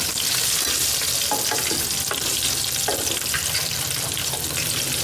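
Chicken pieces deep-frying in hot ghee, sizzling steadily, while a wire skimmer and wooden spatula lift them out of the metal pot. There is one sharp knock of the utensils about a second in and a few lighter knocks over the next two seconds.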